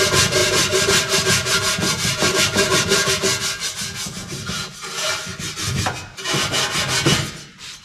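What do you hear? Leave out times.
Nylon brush scrubbing a rusty steel valve cover in quick back-and-forth strokes.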